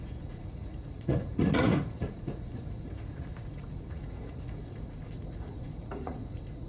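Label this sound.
cookware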